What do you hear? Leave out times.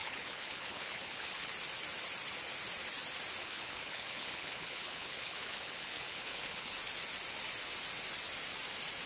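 Small rocky mountain stream cascading over boulders: a steady, even rush of falling water with a strong hiss.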